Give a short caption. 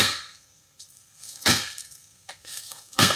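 A hand-held blade chopping into wood.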